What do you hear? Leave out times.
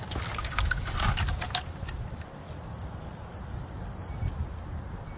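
Split cherry firewood being handled.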